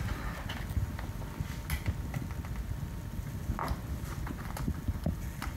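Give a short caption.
Bengal cat's claws and paws tapping and scuffling on a hard wood-look floor as it wrestles and kicks a small toy bunny: scattered soft taps and clicks at uneven intervals.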